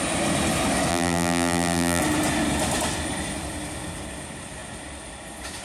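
An Indian Railways WAP4 electric locomotive running light passes close by, the rolling noise of its wheels on the rails loudest a second or two in, then fading steadily as it pulls away, with a few faint clicks near the end.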